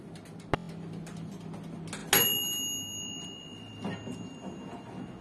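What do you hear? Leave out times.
Ticking and clicking as the knob of a countertop electric oven's mechanical timer is turned.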